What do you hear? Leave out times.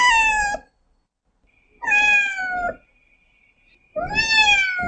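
Cat meowing.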